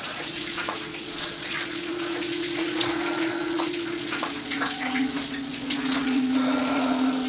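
Shower running, water spraying in a steady hiss, with low held tones underneath that step down in pitch about halfway through.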